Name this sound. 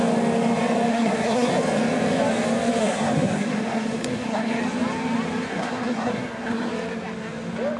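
race car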